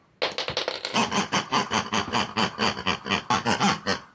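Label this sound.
toy washing machine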